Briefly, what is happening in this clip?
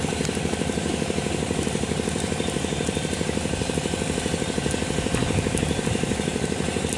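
An engine running steadily at a fast, even chug.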